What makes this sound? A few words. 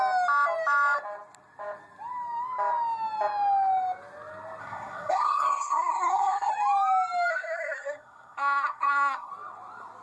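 siren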